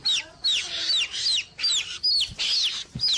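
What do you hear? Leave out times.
Garangan (mongoose) hunting lure call played back loud.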